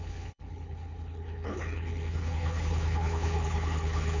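Dodge Ram 1500 pickup engine idling steadily. The sound drops out for an instant about half a second in and grows somewhat louder from a little over two seconds on.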